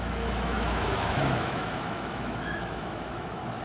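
Low rumble and hiss of passing road traffic, swelling about a second in and then easing off.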